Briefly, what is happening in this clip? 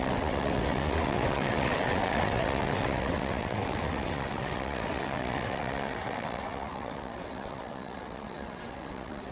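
Western Railway suburban electric local train running along the platform, its wheels rumbling and clattering on the rails.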